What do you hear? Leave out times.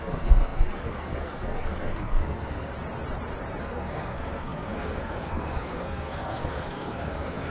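Insects chirping: a steady high-pitched drone with a quick, even pulse of chirps running through it. A few low thumps stand out now and then.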